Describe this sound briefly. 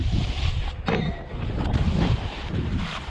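Snowboard sliding and carving over snow, heard close on a body-worn action camera: a continuous scraping rush of the board on the snow.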